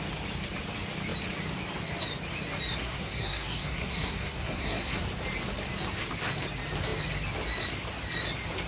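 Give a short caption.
Many quail chicks peeping: a continuous chorus of short, high chirps, with a low steady hum underneath.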